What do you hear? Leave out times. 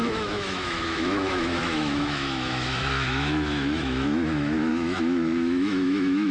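Motocross bike engine revving hard while ridden around a dirt track, its note climbing and falling over and over as the throttle opens and shuts through the gears.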